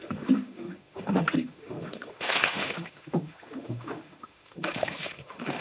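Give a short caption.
A hooked spangled emperor splashing at the surface beside a small boat as it is reeled in, with several louder splashes and water knocking against the hull.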